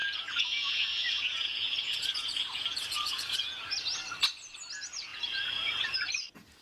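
A dense chorus of birds chirping, many short calls and quick glides overlapping, with one sharp click about four seconds in; the chorus cuts off abruptly shortly before the end.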